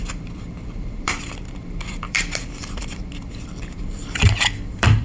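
A few sharp little clicks, the loudest about a second in, with two soft knocks near the end: a liquid eyeshadow tube and its cap being handled.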